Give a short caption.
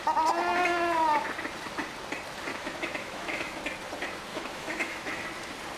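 Ruddy shelducks calling with loud, nasal, goose-like honks.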